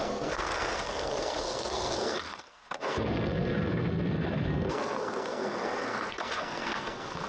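Skateboard wheels rolling over stone plaza paving, with a short break about two and a half seconds in and a couple of sharp clicks near the end.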